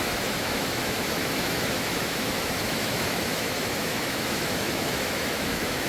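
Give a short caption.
Steady, unbroken rush of flowing river water.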